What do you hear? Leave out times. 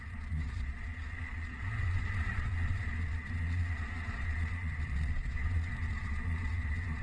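Mercedes-Benz Viano 4Matic van driving on a snow-covered road, heard from a camera mounted on its side.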